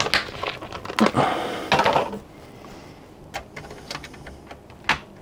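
Small plastic and metal clicks and a brief rustle as SODIMM memory sticks are handled and pressed into their slots, ending with a few sharp separate clicks near the end.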